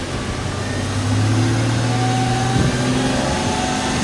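Exhaust note of a Subaru Legacy 3.0R's EZ30 3.0-litre flat-six engine, heard at the twin tailpipes. The engine runs up about a second in, holds steady at raised revs for a couple of seconds, then eases off near the end.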